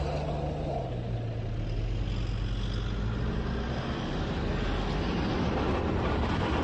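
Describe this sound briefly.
Off-road 4x4 engines running at low revs.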